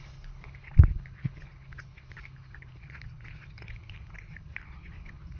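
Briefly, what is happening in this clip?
Several cats eating wet cat food chunks in gravy from paper plates: a constant patter of small wet chewing and lapping clicks.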